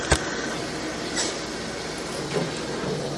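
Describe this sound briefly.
A camera being set down with a couple of light knocks, over a steady rushing noise.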